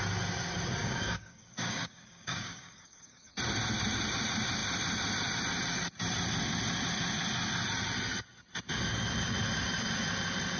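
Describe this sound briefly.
IWM vertical edge sander running, its 3 kW motor and long abrasive belt giving a steady hum and hiss with a thin high whine. The sound cuts out abruptly for short moments several times.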